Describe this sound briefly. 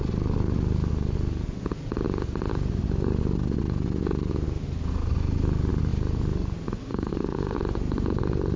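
Domestic cat purring, the recording slowed down.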